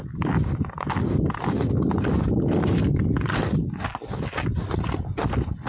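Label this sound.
footsteps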